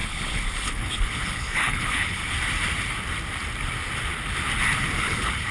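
Wind rumbling on the microphone over choppy water lapping and splashing against a boat hull, with a short sharp splash or knock about one and a half seconds in.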